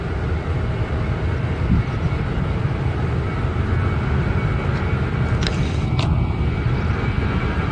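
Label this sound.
jet airliner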